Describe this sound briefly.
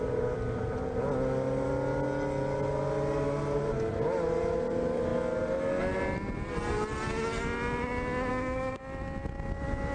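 Yamaha XJ6's 600 cc inline-four engine under way, its pitch rising and falling with the throttle, with wind rush.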